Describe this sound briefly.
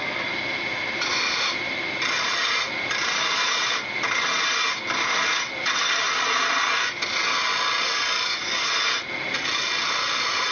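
Wood lathe turning a spindle blank while a hand-held turning tool cuts it: a continuous hissing, scraping cut broken by many short gaps.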